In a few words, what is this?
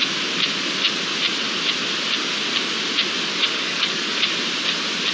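ticking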